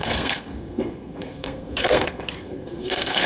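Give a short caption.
Hands scooping and pressing soil mixed with animal manure into a cut-down plastic bottle pot. A series of irregular short rustles and scrapes.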